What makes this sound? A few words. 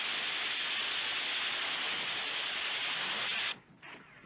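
static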